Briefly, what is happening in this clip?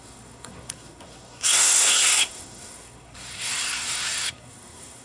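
DeWalt 20V cordless drill driving washer-head screws into a soft-top frame bow, running in several short bursts.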